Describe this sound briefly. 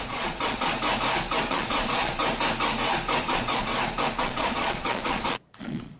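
A Toyota 3S-GE four-cylinder engine on a test stand being cranked by its starter motor.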